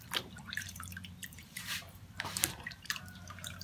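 Water dripping from wet aloe vera pieces into a plastic bowl of water while a knife slices the leaf, with a few sharp clicks over a steady low hum.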